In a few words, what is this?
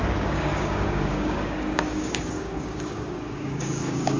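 hum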